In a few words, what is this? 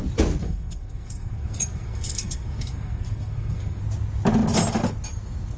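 hand tools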